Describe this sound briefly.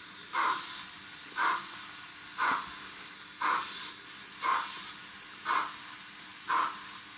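Sound-equipped H0 model steam locomotive playing steam exhaust chuffs through its small speaker.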